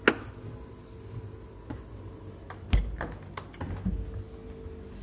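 A few sharp clicks and knocks, one loud one about half a second in and a quick cluster around the middle, over a faint steady hum.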